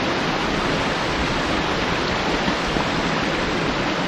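Shallow mountain stream running over stones and boulders: a steady rushing of water.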